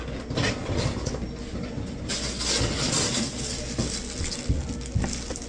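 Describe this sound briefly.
Rustling and scraping of a cardboard product box and its packaging being handled, with a few light knocks.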